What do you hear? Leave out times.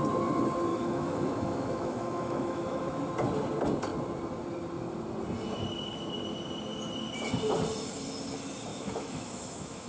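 A KuMoHa 123 electric railcar pulling away and running off down the line, its motor hum and running noise fading as it goes.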